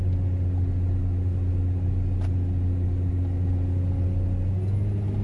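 Self-propelled crop sprayer's engine running steadily, heard inside the cab as a low drone. A single click about two and a half seconds in.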